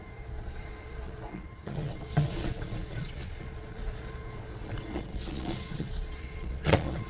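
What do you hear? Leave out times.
Sewer inspection camera push cable being pulled back through the pipe. A steady low machine hum runs under scattered clicks and knocks as the cable and camera head move.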